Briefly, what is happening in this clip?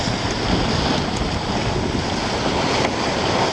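Water rushing and splashing along the hull of a Mini Transat sailboat moving fast under spinnaker, with wind buffeting the microphone.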